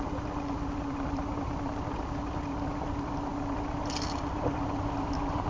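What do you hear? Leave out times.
Outboard motor running steadily at low trolling speed, a constant hum over water and wind rumble.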